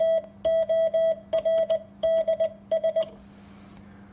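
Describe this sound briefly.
Morse code sent on a hand key, heard as a sidetone beep of one steady pitch keyed in dots and dashes, spelling "LETS LEAVE SPACE BETWEEN WORDS" in five groups with clear gaps between the words. Faint clicks of the key go with the keying, over a low steady hum.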